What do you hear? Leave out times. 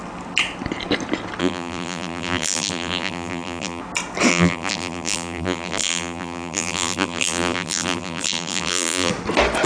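Close-up eating sounds of a person gnawing and sucking spicy chicken feet, working the meat off the small bones in his mouth: many sharp wet clicks and smacks.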